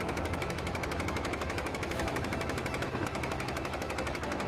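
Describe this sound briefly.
Rapid automatic gunfire from a helicopter-mounted gun, firing in long, nearly continuous bursts over a low steady rumble.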